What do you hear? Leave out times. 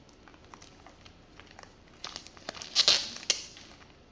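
Plastic shrink-wrap on an iPhone XS Max box crinkling and tearing as it is pulled off, in two spells of crackling.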